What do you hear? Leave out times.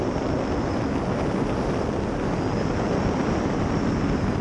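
The 2000 hp gas turbine of a 23-foot Outlaw Eagle river-racing jet boat running hard at racing speed, heard from inside the cockpit: a steady, loud turbine rush with a high whine that gently rises and falls, mixed with water and wind noise.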